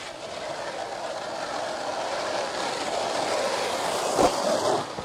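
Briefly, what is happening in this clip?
Skateboard wheels rolling on asphalt.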